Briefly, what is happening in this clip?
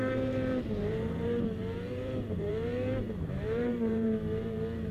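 Ski-Doo 2012 Freeride snowmobile's 800 E-TEC two-stroke engine revving up and down over and over as the throttle is worked through deep powder, its pitch climbing and dropping in quick swells.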